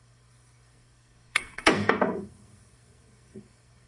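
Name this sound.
billiard balls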